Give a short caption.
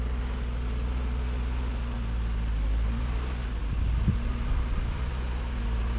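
Jeep engine running steadily at low revs, as when crawling a rocky trail.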